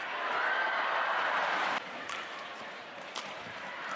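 Arena crowd noise swelling for about two seconds, then cut off suddenly. It is followed by two sharp cracks of badminton rackets striking the shuttlecock, about a second apart.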